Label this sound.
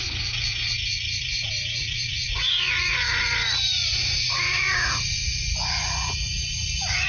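kitten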